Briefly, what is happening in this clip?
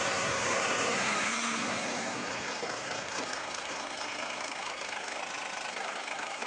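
Diesel fire engines pulling away.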